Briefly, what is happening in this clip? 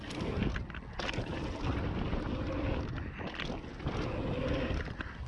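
Wind buffeting a GoPro Hero 7's microphone as a mountain bike rides down a dirt jump line, with tyre rumble and frequent knocks and rattles from the bike.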